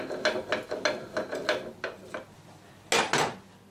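Hand wrench being worked on a steel steering-box part, giving an uneven series of metal clicks, about three a second, that stops a little past halfway. Two sharp metal knocks follow close together near the end.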